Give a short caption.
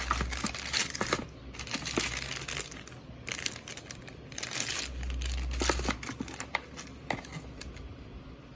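Plastic packaging crinkling and rustling as a foam sheet and clear plastic bags of cables are handled, with scattered clicks and knocks.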